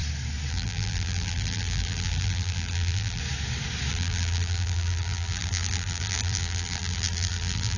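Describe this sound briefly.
Versatile 260 tractor's diesel engine running steadily under load while pulling a 16-row corn planter.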